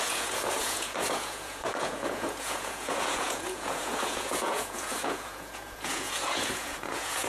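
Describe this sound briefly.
Vinyl of an inflatable clownfish pool toy being handled.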